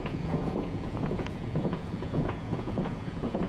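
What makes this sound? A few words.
footsteps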